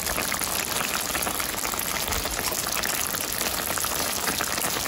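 Coconut butter and annatto sauce simmering in a frying pan, a steady fine bubbling with many small pops.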